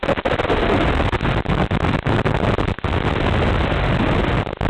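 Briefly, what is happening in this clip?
Motors of a Leader 120 mini FPV quadcopter running on a 2S battery, a dense buzzing heard through a crackly, narrow analog audio feed.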